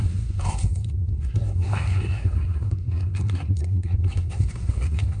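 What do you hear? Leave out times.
Close-up chewing of French toast sticks: soft crunching and many small wet mouth clicks, over a steady low hum.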